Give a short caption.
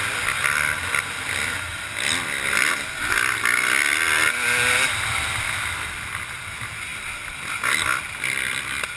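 Yamaha YZ250 two-stroke motocross engine revving hard under race load, its pitch repeatedly rising and dropping as it accelerates and shifts, with a steady rush of noise over it. Other dirt bikes run close by.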